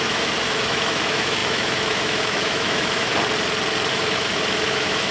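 The 2.0-litre four-cylinder petrol engine of a 2015 Toyota RAV4, warmed up and idling steadily.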